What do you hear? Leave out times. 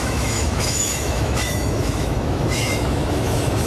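Freight train rolling slowly through a sharp curve, its steel wheels squealing against the rail over a steady low rumble.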